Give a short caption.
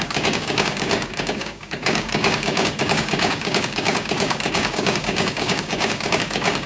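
Boxing gym training.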